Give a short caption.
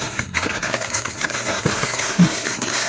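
Cardboard parcel being torn open by hand and a plastic-wrapped chrome towel rod slid out: scattered cardboard clicks and scrapes.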